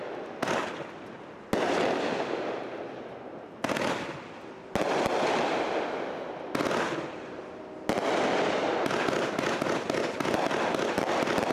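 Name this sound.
firework cake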